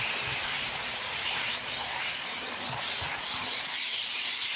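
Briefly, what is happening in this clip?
N-gauge model train running along its track, heard from a camera riding on it.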